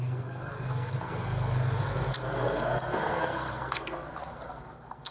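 A motor vehicle passing by, its engine hum and noise swelling to a peak about one and a half seconds in and fading away. Mixed with it, close-up chewing on goat-head curry, with a few sharp clicks from biting and mouth sounds.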